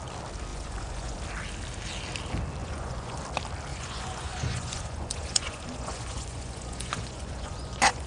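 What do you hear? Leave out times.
Scattered sharp clicks and knocks over a low steady background.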